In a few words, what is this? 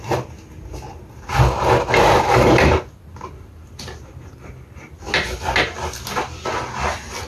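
cardboard box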